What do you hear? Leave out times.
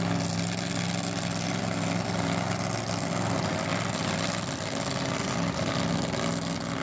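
Drag-racing funny car's V8 engine idling steadily in a low, even note, without big revs.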